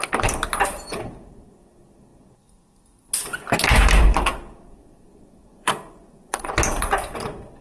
Doors, glass door, frame door, open, close, reverb, door creaking
creak, door, frame, glass, squeak, wood, wooden